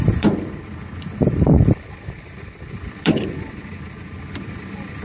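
Hammer blows on the metal drive of a broken-down Kubota DC60 rice combine harvester's cutting header: sharp ringing strikes, one about half a second in and a louder one just after three seconds. A brief low dull sound comes between them.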